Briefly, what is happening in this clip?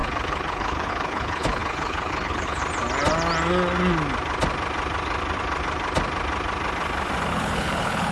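Tractor-style engine running steadily.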